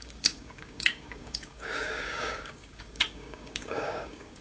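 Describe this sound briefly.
Close-miked chewing and crunching of spicy green papaya salad with rice noodles.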